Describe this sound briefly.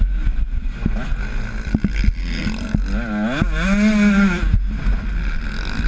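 Motocross dirt bike engine, ridden hard, revving up and down again and again as the throttle is opened and closed, over a steady low wind rumble on the microphone and scattered knocks.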